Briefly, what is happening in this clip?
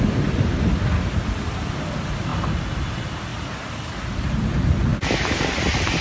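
Storm rain and wind: a steady rushing hiss over a low rumble.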